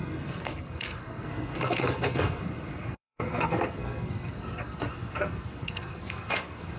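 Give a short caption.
Scattered light clanks and knocks of a steel frame-rail section being handled and set in place against the car's cut frame rail, over a low, steady shop background.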